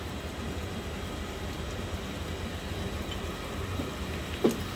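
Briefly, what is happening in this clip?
A Sunnen honing machine running steadily, its motor giving an even hum with a faint whine.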